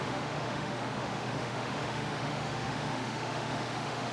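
Paint booth exhaust fan running: a steady rush of air with a constant low hum underneath, kept going to clear the spray fumes.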